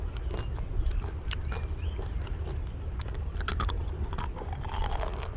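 Crisp fried banana chips being bitten and chewed: irregular sharp crunches, the loudest about three seconds in.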